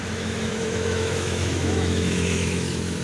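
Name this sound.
vehicle engine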